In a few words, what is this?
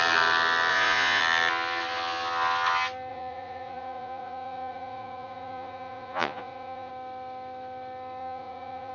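thickness planer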